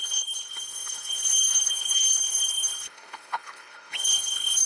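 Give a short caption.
Cordless trim router running with a high, steady whine as it cuts a slot through the wall of a polyethylene plastic barrel, in four stretches with short pauses between them.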